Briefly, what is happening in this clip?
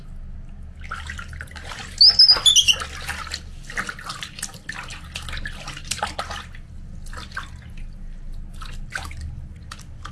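Water splashing and trickling in a plastic basin as a baby monkey is bathed by hand.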